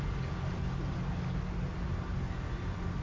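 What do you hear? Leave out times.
Steady, unchanging mechanical hum of a river rapids ride's conveyor lift carrying a round raft up its slatted ramp.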